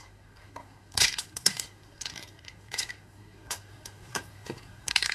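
Pretzel sticks being put into a hard plastic Bentgo Kids lunch box, a string of light clicks and clatters as they land in the compartment.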